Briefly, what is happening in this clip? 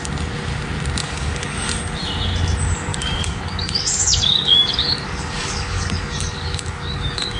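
Small campfire of twigs and dry tinder burning with frequent small crackles and pops over a low rumble. Small birds chirp and twitter at intervals.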